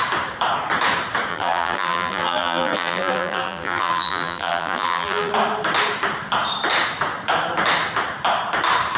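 Table tennis multiball drill: ping-pong balls clicking off rubber paddles and bouncing on the table in a quick, even stream of several sharp ticks a second.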